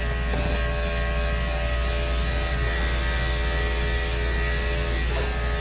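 Andis electric dog-grooming clipper fitted with a 10 blade, running with a steady, even hum at a constant pitch.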